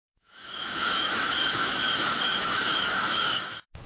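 Steady insect buzzing and trilling, with a chirp repeating about twice a second. It fades in after a moment of silence and cuts off abruptly just before the end.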